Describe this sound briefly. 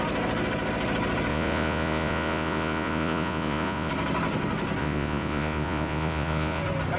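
Engine of a small river car ferry running steadily as the ferry moves off from the landing and crosses the river.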